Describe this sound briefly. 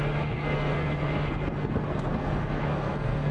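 Rally car engine running hard at a fairly steady pitch, heard from inside the cabin, with constant road and wind noise.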